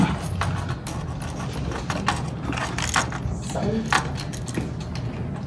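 Irregular small clicks and rattles of hand tools and wire being worked quickly on a tabletop.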